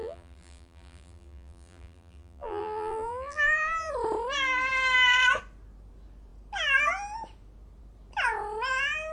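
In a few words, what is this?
cat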